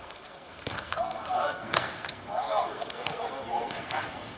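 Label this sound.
ball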